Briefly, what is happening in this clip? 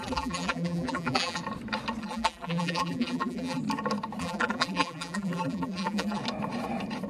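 VW TDI diesel engine idling, with a steady, fast ticking clatter over a low hum.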